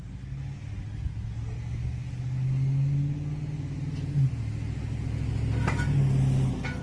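A motor vehicle engine running nearby, a steady low hum that grows gradually louder, with a few sharp knocks in the second half.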